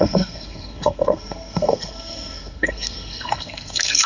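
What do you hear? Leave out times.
Water splashing and sloshing in short bursts.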